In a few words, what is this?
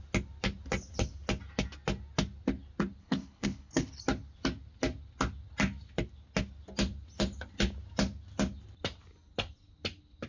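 chopping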